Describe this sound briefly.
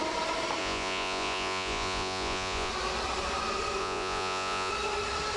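Red DB S-Bahn electric multiple unit running alongside the platform, its traction motors giving a whine of several tones that slowly rise in pitch as it gathers speed, over the rolling noise of the wheels.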